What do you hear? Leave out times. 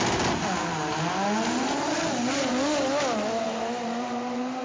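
Turbocharged 13B rotary engine of a drag-racing Mk1 Ford Escort revving up and down over and over.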